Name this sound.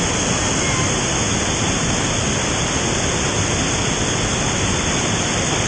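waterfall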